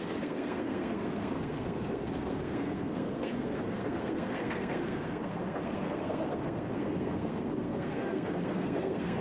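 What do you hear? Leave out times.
Train rolling past on the rails, wheels clattering over the rail joints.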